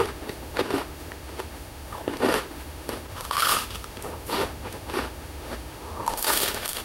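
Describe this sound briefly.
A person biting into and chewing a piece of toasted panini bread.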